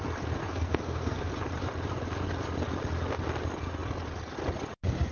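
Wind buffeting the microphone over a steady low rumble, with a momentary dropout in the sound near the end.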